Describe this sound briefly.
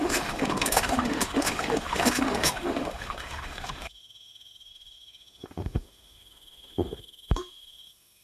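Water splashing and trickling from a miniature hand pump's spout into a plastic tray, full of small clicks.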